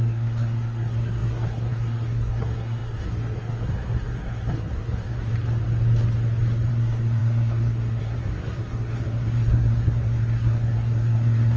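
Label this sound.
machinery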